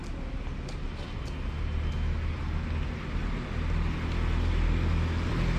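Street traffic with a motor vehicle's engine running close by, a steady low hum that grows louder from about three and a half seconds in.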